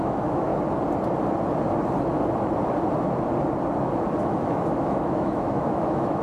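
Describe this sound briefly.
Steady cabin noise inside a Boeing 767-300ER in flight: the rush of air along the fuselage and the drone of the jet engines, with a steady low hum under it.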